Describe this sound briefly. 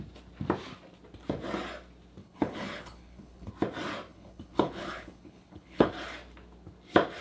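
Kitchen knife cutting zucchini on a cutting board.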